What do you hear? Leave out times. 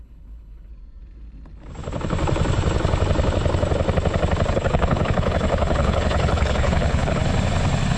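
Helicopter rotor and turbine noise, loud and steady with a fast rotor chop and a thin high whine.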